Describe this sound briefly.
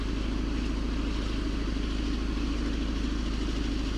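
Caterpillar D11 bulldozer's diesel engine running steadily under load as the dozer pushes dirt with its blade.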